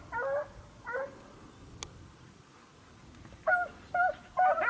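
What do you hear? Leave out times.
Hunting dogs yelping and barking excitedly in rapid, near-continuous runs of short high calls.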